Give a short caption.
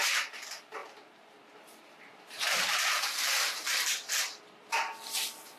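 Plastic PEX pipe scraping and rustling in bursts as a long length of it is paid off a coil and fed up through a manhole.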